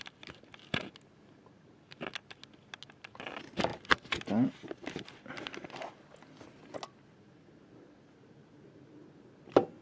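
Handling noise from a tyre inflator gauge's hose and chuck on a scooter tyre valve: scattered sharp clicks and short rustles for the first several seconds, then quiet with a single click near the end.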